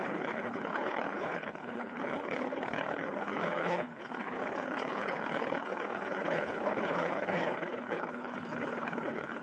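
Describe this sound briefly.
Yamaha Fazer YS250's single-cylinder engine running as the motorcycle rides along, its note shifting up and down with throttle, under a steady rush of wind noise on the microphone.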